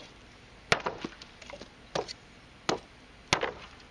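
Large handmade chopper knife blade chopping into a small-diameter dry hardwood branch laid on a wooden block: a series of sharp woody chops, roughly one a second, the last the loudest.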